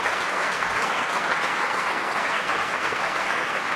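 An audience applauding, a dense, steady clapping.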